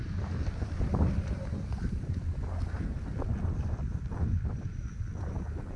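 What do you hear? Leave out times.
Wind buffeting the camera microphone on an open chairlift: a low, uneven rumble that swells and dips.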